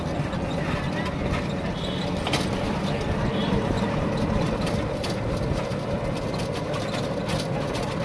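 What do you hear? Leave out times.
A small vehicle running along a road, heard from on board: a steady whine over a low running noise, with scattered rattles and knocks.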